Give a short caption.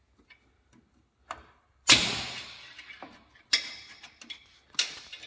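Hammer blows on a screwdriver held against the ear of a steering-rack boot clamp, knocking the clamp loose. Sharp taps with a short ring after each.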